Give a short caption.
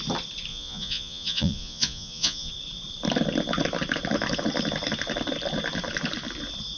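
Water bubbling in a bamboo water pipe as smoke is drawn through it, in two spells.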